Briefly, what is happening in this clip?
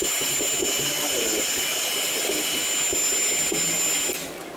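Heat gun blowing hot air onto a woofer's outer edge to soften the adhesive: a steady airy hiss with a thin high whine, with scattered light clicks.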